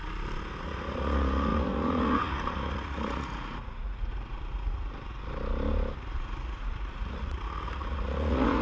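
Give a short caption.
Dirt bike engine heard from the rider's helmet camera, revving up and falling back again and again as the bike is ridden hard over a rough track, with a constant low rumble and occasional knocks and clatter from the bumps.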